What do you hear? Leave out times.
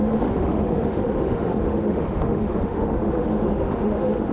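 Wind buffeting the microphone of a camera on a racing bicycle at speed: a steady, loud rushing rumble mixed with road noise.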